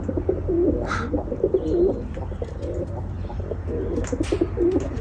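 Domestic pigeons cooing: a continuous run of low, throaty, overlapping warbling calls.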